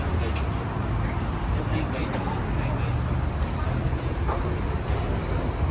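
Outdoor street ambience: a steady high-pitched insect drone over low rumbling background noise, with faint voices of passers-by.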